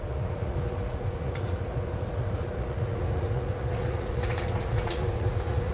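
Oil sizzling in a frying pan as small anchovy fritters in batter fry, with a few light clicks of a spoon against the bowl or pan near the middle and end, over a faint steady hum.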